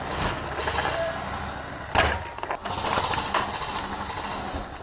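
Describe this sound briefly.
Airsoft gun shots close to the microphone.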